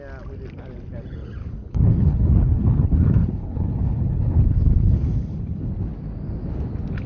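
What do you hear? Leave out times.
Wind buffeting the microphone.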